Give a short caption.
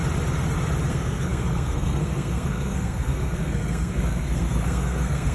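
Propeller plane's engine running steadily, heard from inside the cabin while the plane taxis.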